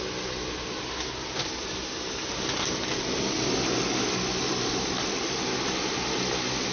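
Steady hum and rushing of a hydroponic system's circulating water pump and the water running through its channels. A few light knocks, the clearest about two and a half seconds in.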